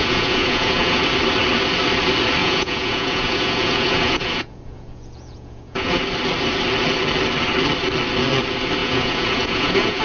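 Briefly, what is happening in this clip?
Shortwave receiver audio from an SDRplay RSPdx scanning stations near 7.3 MHz.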